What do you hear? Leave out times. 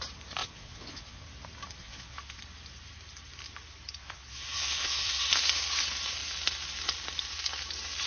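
Oil sizzling and crackling in a skillet of potato chunks on a camp stove.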